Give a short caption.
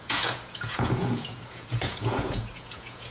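A spoon stirring a thin liquid mixture of vinegar, rubbing alcohol and cornstarch in a glass bowl: splashing and sloshing, with a few sharp clinks of the spoon against the glass. The stirring is to work out the cornstarch clumps.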